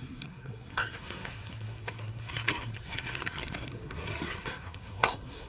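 Small household items and plastic bags being handled and moved, with a few short clinks and rattles, the loudest near the end, over a steady low hum.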